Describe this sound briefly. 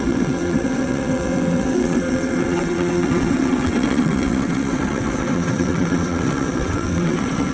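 Clay 3D printer running as it extrudes and moves its print head.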